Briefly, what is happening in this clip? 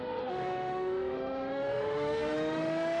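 Sport motorcycle engine heard from onboard at track speed.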